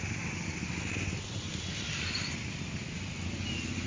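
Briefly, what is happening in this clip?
Street traffic of small motorcycle engines and motorcycle tricycles running and passing close by, a steady low rumble.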